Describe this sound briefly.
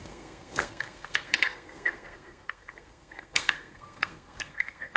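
Irregular metallic clicks and knocks of a tool working the screw behind the trigger guard of a Sako TRG M10 rifle and of the rifle's parts being handled as the buttstock is loosened from the receiver.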